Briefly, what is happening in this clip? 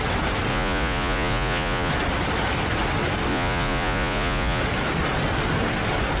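Heavy rain falling steadily.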